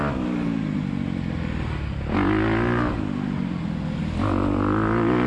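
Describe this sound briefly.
2022 Honda CRF250R's single-cylinder four-stroke engine under hard riding, its pitch climbing and dropping again and again as the rider accelerates, shifts and backs off through the corners.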